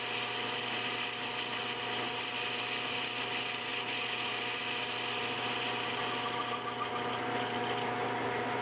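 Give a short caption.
Metal lathe running and turning a steel shaft with a carbide insert, a steady machine whine with cutting noise from the tool in the cut.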